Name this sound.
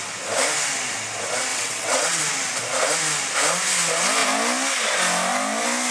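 rally car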